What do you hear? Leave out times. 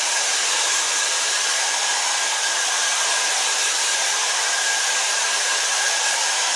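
Hair dryer blowing steadily, an even rush of air with a thin steady whistle, drying freshly applied leather dye.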